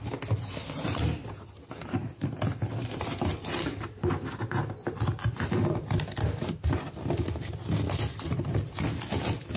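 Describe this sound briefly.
A cardboard shipping box being worked open by hand: a long run of irregular tearing, crinkling and knocking as the flaps and tape give way.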